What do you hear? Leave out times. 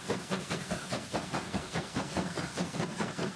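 Steam locomotive working hard at the head of a heavy freight train, its exhaust beating rapidly and growing more distant, while loaded hopper wagons roll past with their wheels clicking steadily over the rails.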